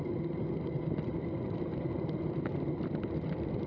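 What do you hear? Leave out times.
Bicycle riding at cruising speed on asphalt: steady wind and tyre noise on the microphone, with scattered sharp clicks and rattles from the bike over bumps.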